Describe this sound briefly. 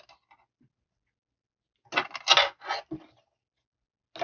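Fabric being handled and shifted on a sewing machine bed.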